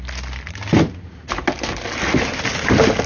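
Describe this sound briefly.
Plastic packaging crinkling and rustling as wrapped winch parts are handled in a cardboard box. A few sharp clicks and knocks come through.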